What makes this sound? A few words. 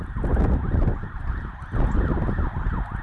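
siren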